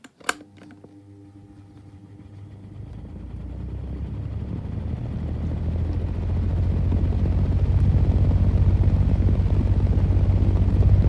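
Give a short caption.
Schallen 12-inch desk fan switched on with a click, its motor humming as the blades slowly get up to speed, a slow spin-up the owner puts down to its really bad bearings.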